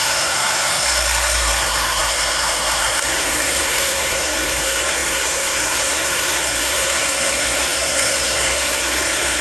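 Ryobi battery-powered chemical sprayer's electric pump running steadily, a small-motor whine with several steady tones, pumping coil-cleaner solution out through the wand onto the condenser coil. The pitch of the whine changes about a third of the way in.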